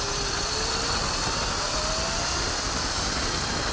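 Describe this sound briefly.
Electric racing kart's motor whining as the kart laps, the whine gliding up in pitch as it accelerates and dropping back again several times. Underneath is a steady rush of wind and track noise on the onboard microphone.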